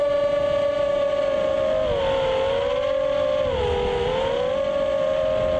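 FPV quadcopter's brushless motors running on a 3S LiPo, heard from the onboard camera as a steady high whine. The pitch dips and recovers about two and a half and four seconds in, and again at the end, as the throttle is eased.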